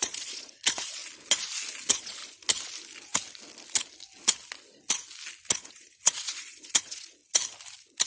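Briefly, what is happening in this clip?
A small hand digging pick chopping repeatedly into dry, stony soil.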